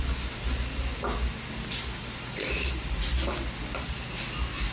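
Eating sounds: a wooden spoon clicking and scraping against a plastic rice bowl, with chewing and mouth noises. There are about five scattered clicks over a faint low hum.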